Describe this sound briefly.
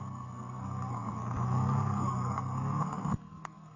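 Off-road vehicle's engine under throttle on a dirt track.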